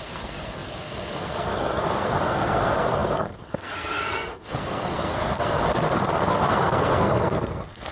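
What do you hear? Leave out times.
Two long breaths blown into the embers of a campfire to bring it to flame, each a rush of air that swells and fades, with a short pause between.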